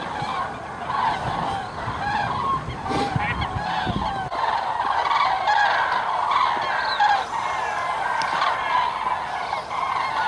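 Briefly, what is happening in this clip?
A large flock of common cranes calling, many trumpeting calls overlapping without a break.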